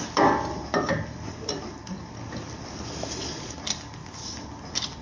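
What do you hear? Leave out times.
Light metallic clicks and clinks, scattered and irregular.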